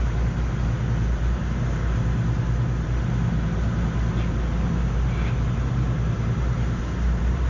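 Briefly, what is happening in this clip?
Fishing boat's engine running steadily at trolling speed, a constant low drone with a deep hum.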